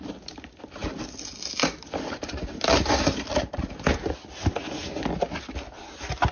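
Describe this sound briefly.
Corrugated cardboard shipping box being torn open by hand, with tape and flaps ripping, cardboard scraping and plastic packing wrap crinkling. Sharp snaps come now and then.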